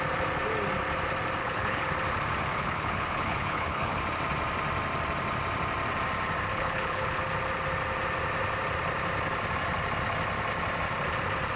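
LMTV military truck's Caterpillar 3116 six-cylinder turbo diesel idling steadily, heard close up in the engine bay.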